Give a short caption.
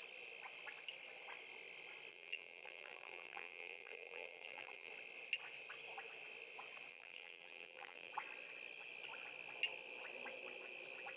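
Night chorus of frogs and insects: a steady, fast-pulsing high trill with many short chirps and clicks scattered through it.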